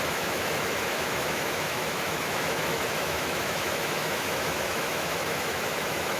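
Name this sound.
rain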